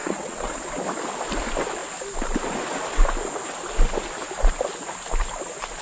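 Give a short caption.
Water sloshing and lapping with small irregular splashes, under a steady high hiss.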